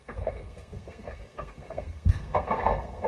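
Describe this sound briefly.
Gear train of a Land Rover Series 3 gearbox turned by hand on the bench, the gears clicking and ticking.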